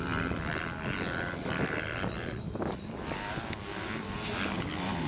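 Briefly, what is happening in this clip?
Several 250 cc four-stroke motocross bikes racing by, their engines revving up and down through the gears and jumps.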